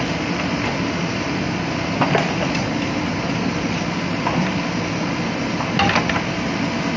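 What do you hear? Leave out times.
Mahindra backhoe loader's diesel engine running steadily as the backhoe arm digs and scrapes loose soil.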